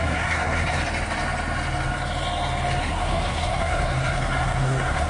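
New Holland 3630 tractor's three-cylinder diesel engine running steadily at low revs, about 1300 rpm, pulling a Jagatjit super seeder whose rotor churns through the stubble.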